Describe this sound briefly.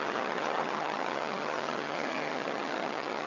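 Muddy floodwater rushing fast over a low ledge: a steady, unbroken rush of water.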